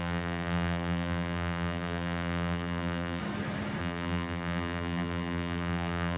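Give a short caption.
Tornos Deco 2000/10 CNC sliding head lathe running under power: a steady, unbroken machine noise with a low hum and a thin high whine, with no change in speed or load.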